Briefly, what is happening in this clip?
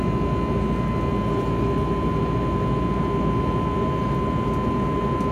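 Cabin noise of an Airbus A320neo in the climb, heard beside the wing: the CFM LEAP-1A turbofan runs at steady thrust, a constant mid-pitched tone and a lower hum over a dense rush of engine and air noise.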